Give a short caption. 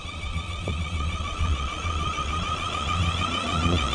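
Class 444 electric multiple unit running slowly into the platform, its traction motors giving a steady, slightly wavering high whine over the low rumble of the wheels on the rails, with a couple of brief knocks.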